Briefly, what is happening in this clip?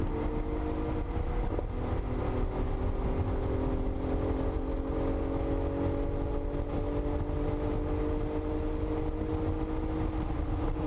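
1979 Porsche 930 Turbo's air-cooled turbocharged 3.3-litre flat-six running hard, heard from inside the cabin.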